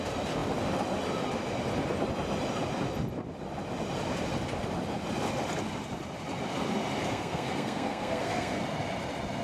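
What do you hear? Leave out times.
Class 66 diesel freight locomotive, its EMD two-stroke V12 growing louder as it approaches.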